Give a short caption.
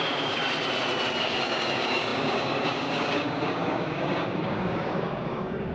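Kawasaki C-1 twin-turbofan military transport flying past low in a display.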